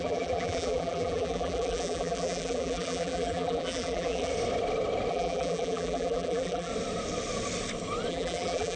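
Radio-controlled drift car running across a concrete floor, heard from a camera mounted on the car: a steady hum from its drivetrain and tyres.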